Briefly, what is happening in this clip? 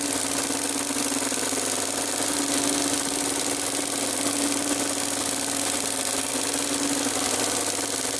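Industrial embroidery machine running steadily as it stitches gold cord onto fabric, a fast mechanical chatter over a steady hum.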